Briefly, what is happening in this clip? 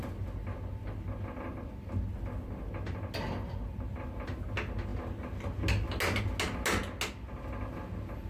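2007 Lift Katowice passenger lift travelling upward, heard from inside the car.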